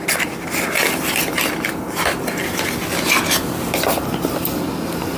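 A small cardboard box and its packaging being handled as a camera is lifted out: a scatter of light clicks, taps and rustles that die away over the last second or so.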